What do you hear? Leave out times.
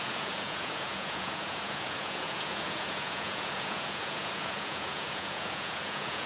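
Steady rain falling, an even hiss with a fine patter of drops.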